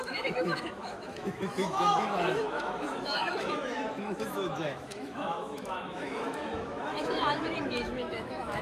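Several people talking over one another, with a roomy echo.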